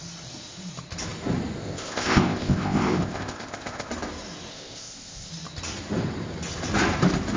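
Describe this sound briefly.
SORPAC FW-01/5k plastic bag packing machine running through its bagging cycle.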